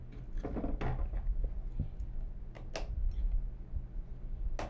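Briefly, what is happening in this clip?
G.Skill Ripjaws DDR3 RAM sticks being pushed into the MSI Z68A-GD80 motherboard's memory slots: scattered sharp plastic clicks and knocks as the modules seat and snap into place, over a low steady hum.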